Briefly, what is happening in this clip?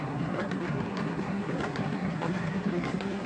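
OO gauge model train rolling close past: a rake of coal hopper wagons behind a diesel locomotive, running along the track with a steady low rumble and many small irregular wheel clicks.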